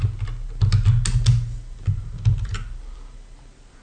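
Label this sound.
computer keyboard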